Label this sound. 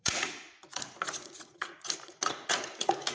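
power saw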